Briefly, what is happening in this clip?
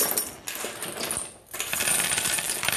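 Sikad (red-mouth stromb) sea snail shells clattering against a stainless steel bowl and each other as they are scraped out with a spoon into a pot. Rapid clinking in two spells.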